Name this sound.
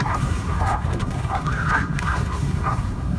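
dog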